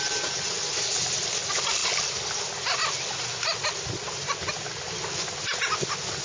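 A flock of gulls calling, with many short harsh calls in quick runs. The loudest burst comes about five and a half seconds in.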